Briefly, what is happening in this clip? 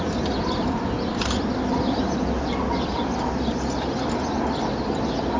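Small birds chirping over a steady outdoor background hum.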